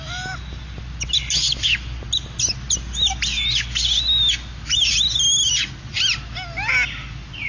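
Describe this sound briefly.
Small birds chirping, many short up-and-down whistled calls.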